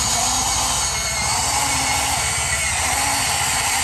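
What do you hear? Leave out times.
Radio-controlled excavator's electric motor and pump whirring steadily as the machine digs and swings.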